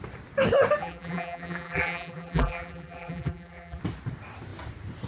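Thumps, knocks and rustling from a toddler clambering onto a leather couch, with one loud low thump about two and a half seconds in. A brief voice sound comes about half a second in.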